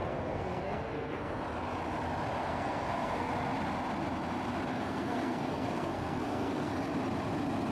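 Diesel tractor-trailer tanker trucks passing close by, engine and tyre noise loud and steady, with a steady droning tone through it. The noise swells a little about two to three seconds in as the next truck comes up.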